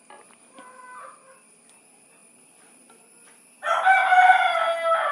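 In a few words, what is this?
rooster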